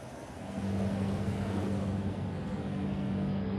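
Steady low engine hum, fading in about half a second in and holding even, over a faint outdoor noise.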